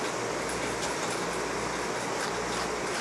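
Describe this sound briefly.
Steady rushing, humming noise from a running motor, with faint short scratchy strokes of a small brush working through an English Angora rabbit's wool.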